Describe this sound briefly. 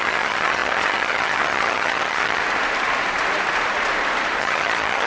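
Audience applauding steadily at the close of a concert performance.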